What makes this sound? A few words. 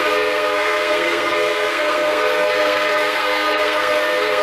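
steam whistle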